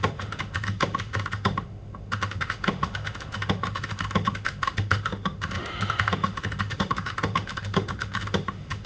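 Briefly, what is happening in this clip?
Fast typing on a computer keyboard.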